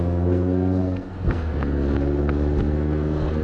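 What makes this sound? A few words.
bus engine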